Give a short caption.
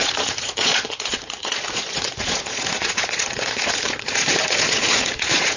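Clear plastic bags of diamond painting drills crinkling as they are handled and opened.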